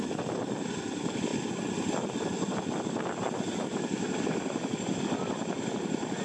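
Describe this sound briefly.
CH-47 Chinook tandem-rotor, twin-turbine helicopter hovering low over water, its rotors and engines running in a loud, steady, fluttering drone.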